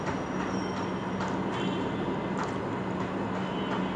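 Steady hiss with a low hum, over which a fork gives a few light clicks as it cuts into a chocolate sponge cake on a plate.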